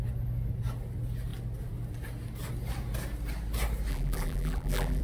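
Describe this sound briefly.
Soft footsteps and handling rustle from someone carrying a phone camera, over a low steady hum.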